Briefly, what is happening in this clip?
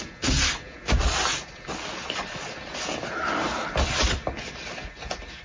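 Blue sterilization wrap rustling and crinkling as it is folded over and smoothed flat by hand on a tabletop, in irregular rustles and swishes.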